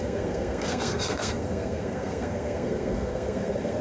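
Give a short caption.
Chopped garlic and red chilies sizzling steadily in oil in a frying pan.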